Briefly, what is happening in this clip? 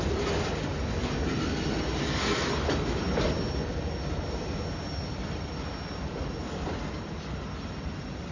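Boxcars of a Canadian Pacific freight train rolling past on the rails.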